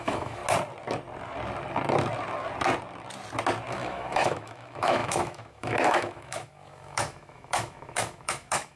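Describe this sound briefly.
Scattered clicks of Infinity Nado tops and launchers being handled.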